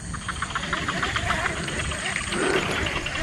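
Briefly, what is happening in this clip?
Insects trilling faintly.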